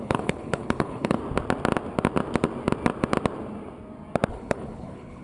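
Fireworks going off in a rapid string of sharp cracks, several a second. They thin to a few scattered cracks after about three and a half seconds.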